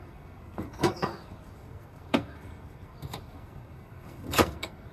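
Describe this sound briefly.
Metal dishwasher parts clanking and knocking as they are worked loose by hand and with tools: a series of sharp clatters, some with a short metallic ring.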